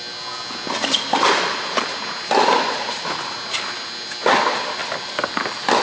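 Tennis rally on an indoor court: four sharp racquet-on-ball pops and ball bounces, spaced about one to two seconds apart, each echoing in the large hall.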